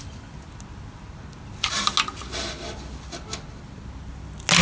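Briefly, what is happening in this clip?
Crusty, dried coolant deposits on an Austin 1300's A-series thermostat housing being picked and scraped away by gloved fingers, with small scattered clicks and crumbling scrapes.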